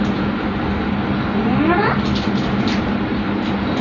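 Labrador dog giving one short rising whine about two seconds in, over a steady background hum.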